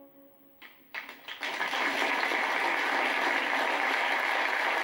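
Audience applause: a few single claps about a second in, swelling within half a second into steady, dense clapping.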